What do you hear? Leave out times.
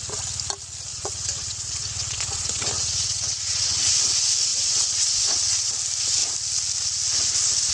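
Freshly ground wet spice paste sizzling as it fries in hot oil in a wok, stirred with a metal ladle that knocks and scrapes against the pan.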